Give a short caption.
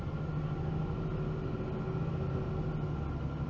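MAN NG 313 articulated city bus engine running steadily, heard on board as a low drone.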